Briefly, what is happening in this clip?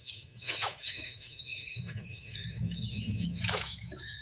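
Open-air ambience: a steady high-pitched insect buzz with scattered bird chirps and a low rumble of wind on the microphone. A few sharp clicks break in.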